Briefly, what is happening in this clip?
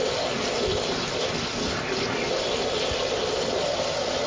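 Bathroom sink tap running a thin stream into the basin, a steady splashing.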